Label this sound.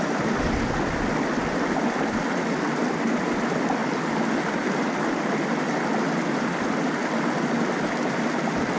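creek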